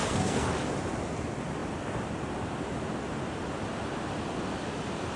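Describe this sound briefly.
Ocean surf breaking and washing up the shore in a steady rush.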